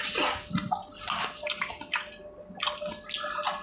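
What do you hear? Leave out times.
Fingers tearing and squishing pieces of chicken in thick curry gravy on a steel plate: irregular wet squelches and smacks.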